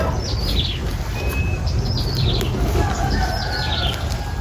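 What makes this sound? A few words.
rooster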